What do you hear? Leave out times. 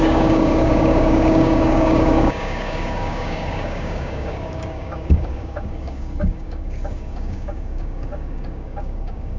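DAF XF 460 truck's diesel engine idling.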